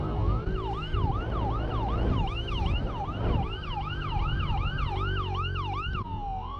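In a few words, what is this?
police siren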